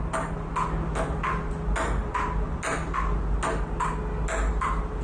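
Table-tennis ball knocked back and forth across a table in a rally, a light click about two to three times a second.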